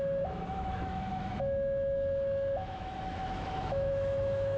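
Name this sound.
level crossing alarm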